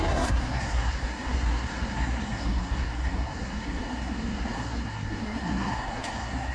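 Snowmobile engine running steadily at trail speed, heard from on the moving sled with a continuous rushing noise over it.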